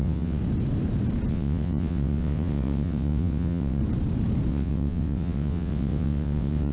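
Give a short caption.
Aeronca Champ light plane in flight: its single piston engine and propeller give a loud, steady drone, with the hiss of rushing air over it.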